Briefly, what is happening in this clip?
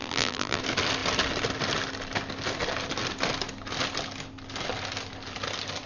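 Kitchen food prep: a spoon knocking and scraping in a plastic tub as protein is stirred into cream of rice, with scattered sharp clicks.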